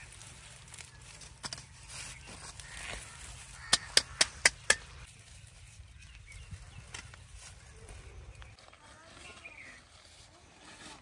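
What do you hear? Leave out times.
Hands pulling garlic plants from garden soil, stems and leaves rustling.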